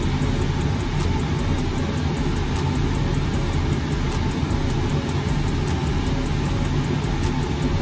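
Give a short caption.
Steady low background noise with a faint steady hum, level and unchanging throughout, with no distinct sounds standing out.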